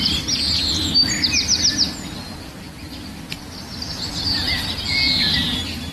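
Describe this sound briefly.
Songbirds singing in the surrounding trees: a run of chirps and fast trills that come and go, over a low steady background rumble.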